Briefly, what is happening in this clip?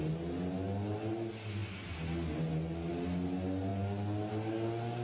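Mitsubishi Lancer Evolution's turbocharged four-cylinder engine being run up under load on a chassis dyno, its pitch climbing in long pulls through the gears.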